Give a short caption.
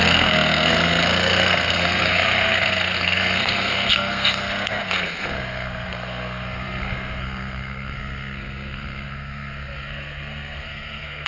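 Dirt bike engine running and revving as it tows a skier across snow.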